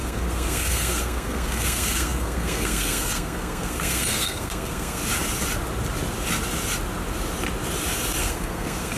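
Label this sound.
brush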